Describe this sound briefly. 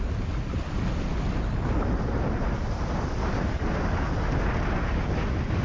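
Strong wind buffeting the microphone, loud and steady, over the rushing hiss and splash of water off a Rocket 145 windsurf board as it sails fast across choppy lake water.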